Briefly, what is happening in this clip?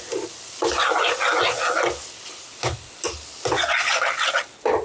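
Metal spoon stirring and scraping a thick mixture of minced chicken and corn around a hammered metal saucepan, in repeated scraping strokes.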